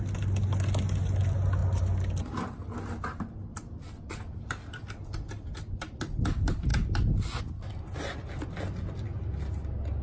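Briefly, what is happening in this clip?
Thick wet refractory mix sliding out of a plastic bucket into a metal pail.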